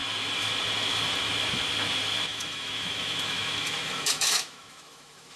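Metal lathe running with a steady hum and a high whine, which stops about three and a half seconds in. A short, loud noise burst follows as it stops, and after that only faint sound is left.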